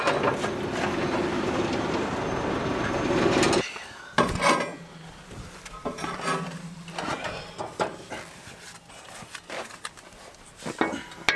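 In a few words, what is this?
engine, tools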